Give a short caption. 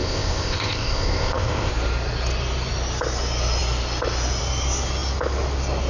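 Electric 4WD mini RC cars (M-chassis) racing: a steady mix of faint high motor whine and running noise over a low steady hum, with about a dozen sharp clacks scattered through.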